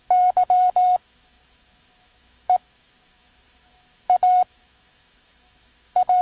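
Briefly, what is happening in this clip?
Morse code practice tone from an ARRL training cassette.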